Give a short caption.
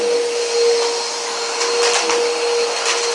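Steady whirring hum of a running motor with a constant mid-pitched tone.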